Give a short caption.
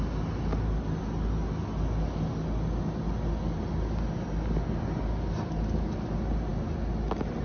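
Air-conditioning outdoor unit running: a steady low machine rumble with a pulsing low hum.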